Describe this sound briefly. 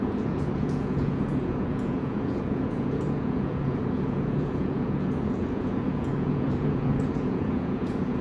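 Steady low hum of computer fans.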